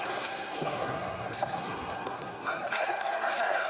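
Bamboo shinai striking each other and the armour in several sharp cracks, with stamping feet on a wooden floor. A fencer's drawn-out kiai shout starts a little before the end.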